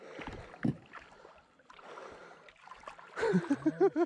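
River water sloshing and splashing around a hooked asp being brought in through the shallows, with one sharp sound about a second in. A man's voice calls out near the end, the loudest part.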